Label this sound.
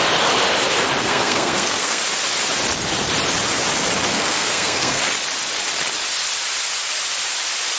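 wind noise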